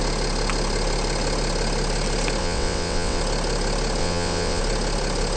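Mercedes E 320 CDI's V6 diesel engine idling steadily, with a few faint ticks over it.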